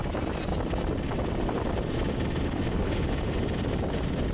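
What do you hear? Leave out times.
Wind rushing over the microphone together with the engine and road noise of an open auto-rickshaw riding at speed: a steady, loud, deep rumble.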